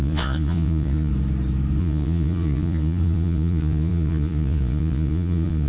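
Off-road pickup truck's engine running at a steady speed, with a brief clatter about half a second in.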